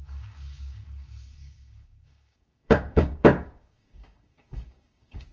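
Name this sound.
door knock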